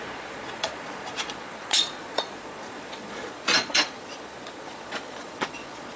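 Scattered light metallic clicks and clinks of a thin sheet-metal trim strip being handled and fitted, the loudest a quick double clink just before four seconds in.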